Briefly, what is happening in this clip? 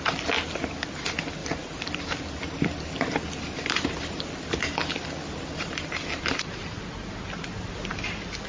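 Hands rubbing raw chicken pieces in soy-sauce marinade in a thin plastic tray: irregular wet squelches and clicks and crackles of the plastic.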